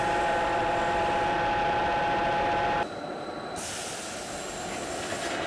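Steel-bar peeling machine running as it strips the oxidised outer layer off a raw barbell bar, a steady whine of several held tones over a rumble. About two and a half seconds in, it gives way to the quieter, steady running of a roller bar-straightening machine.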